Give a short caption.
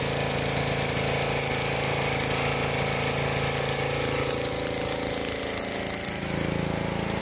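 Pressure washer running steadily, its engine humming under the hiss of the high-pressure water jet from the wand striking the concrete.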